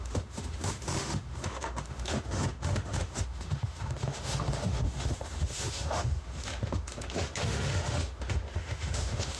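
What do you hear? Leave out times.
Scissors cutting through packing tape along the seams of a cardboard box, with irregular snips, scrapes and rustles of tape and cardboard.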